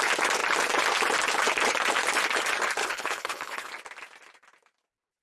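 A crowd applauding, many hands clapping. It starts suddenly and fades away over about five seconds.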